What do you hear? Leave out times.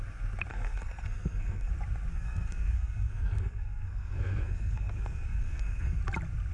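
Underwater sound of white-beaked dolphins: scattered faint echolocation clicks over a steady low underwater rumble.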